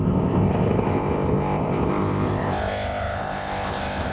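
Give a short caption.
Chevrolet Silverado pickup's engine revving, climbing steadily in pitch and holding high while the rear tyre spins in loose sand.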